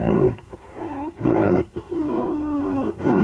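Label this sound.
animal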